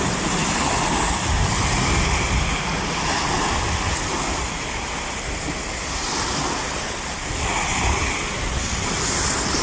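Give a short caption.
Small sea waves washing onto a pebble shore.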